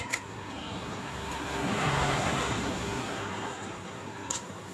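A passing road vehicle: a broad rush that swells to a peak about two seconds in and fades away. Near the start there are two light clicks as a glass bowl is set down on the table.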